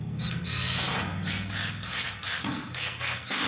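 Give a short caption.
A few light hammer taps.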